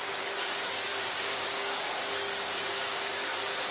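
Steady hiss of water running through a fish spa foot trough, with a faint steady hum underneath.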